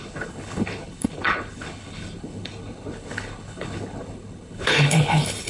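Hands working at a plastic packet of quark (tvorog), trying to open it: faint handling noises, a small click about one and a half seconds in, and a sharp crackle of the packaging near the end, followed by a short voiced sound.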